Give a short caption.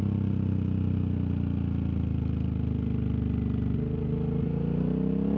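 A 2021 Aprilia Shiver 900's 900 cc V-twin running through an aftermarket RoadsItalia exhaust on the move. The engine note climbs and falls as the bike accelerates and backs off.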